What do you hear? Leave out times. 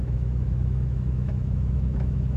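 Steady low engine drone and tyre noise heard from inside the cab of a heavy vehicle driving on wet bitumen.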